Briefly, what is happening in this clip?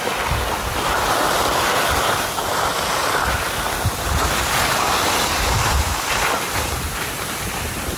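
Skis hissing and scraping over groomed snow.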